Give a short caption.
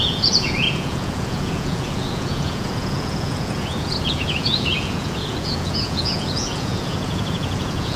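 Several birds singing and chirping, many short quick notes in rapid runs, over a steady low background rumble.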